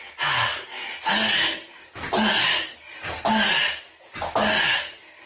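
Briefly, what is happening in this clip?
A man breathing hard through V sit-ups.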